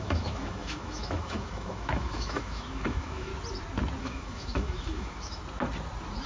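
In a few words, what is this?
footsteps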